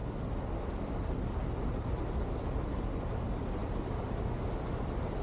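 Shallow creek water rushing over rocks close to the microphone, over the steady low running of a Toyota Tacoma pickup's engine as the truck drives slowly through the water.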